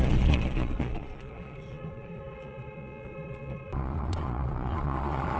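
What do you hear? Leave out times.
Car collision caught on a dashcam.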